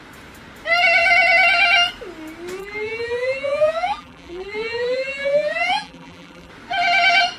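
A man imitating vehicle sounds with his voice: a short steady horn-like honk, then two rising siren-like wails of about two seconds each, and another short honk near the end.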